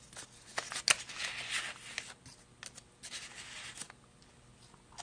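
Paper and card rustling and sliding as recipe cards are handled and tucked into a paper pocket in a journal, with a few light clicks; it dies away about four seconds in.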